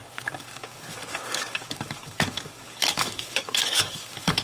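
Two-piece plastic AR-15 handguard being pulled free of the delta ring and lifted off the rifle: a scatter of sharp clicks and knocks, the loudest about three seconds in.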